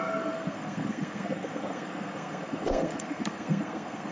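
A bell-like chime fading out in the first moment, then low background noise with a faint steady high whine. There is a soft thump about three seconds in, followed by a few faint mouse clicks.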